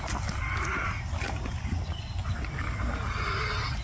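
A horse breathing hard close to the microphone, two long noisy breaths about two seconds apart through flared nostrils: laboured breathing, the horse struggling.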